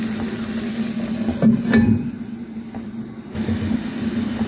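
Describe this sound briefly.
Broth simmering and bubbling in a nonstick frying pan under a layer of dry pancit canton noodles, with a steady low hum beneath.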